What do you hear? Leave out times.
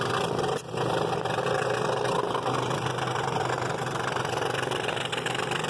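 Scroll saw running steadily with its fine No. 3 blade cutting through a stacked hardwood inlay blank.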